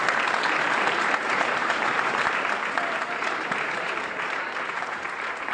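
An audience applauding, dense clapping that slowly dies down.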